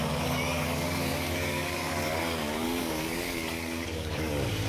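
Diesel tractor engines running hard under heavy load as the tractors pull through loose ploughed soil, their pitch wavering and dipping lower near the end.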